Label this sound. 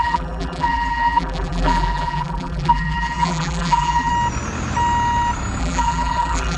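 level crossing buzzer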